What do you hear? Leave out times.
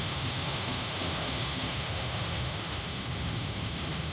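Fried tilapia pieces sizzling in hot oil in a pan, over a steady low hum.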